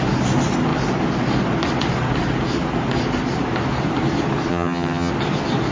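Chalk writing on a chalkboard: a quick run of short scratches and taps as letters are written, over a steady background hiss and hum.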